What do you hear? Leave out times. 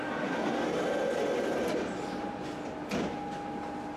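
Metro carriage sliding doors closing.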